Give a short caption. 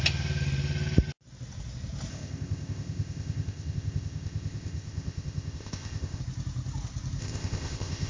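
Polaris RZR XP 1000's twin-cylinder engine running low and steady under load as the side-by-side crawls up a steep rocky climb.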